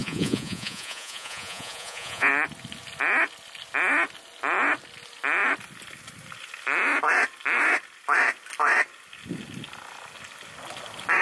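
Duck call blown in quacks: a string of five evenly spaced notes, then a quicker run of quacks, and another quick run near the end. Each note is loud and short.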